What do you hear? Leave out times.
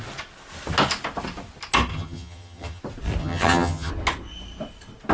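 Footsteps on wooden floorboards and an old wooden door being opened and shut: an irregular string of knocks and thuds.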